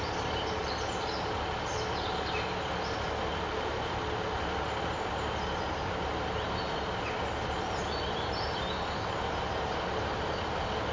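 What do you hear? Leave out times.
GWR Class 150 diesel multiple unit idling at the platform, its underfloor diesel engines giving a steady hum.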